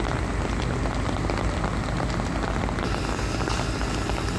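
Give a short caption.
Rain pattering in dense, irregular drops close to the microphone, over a low steady rumble.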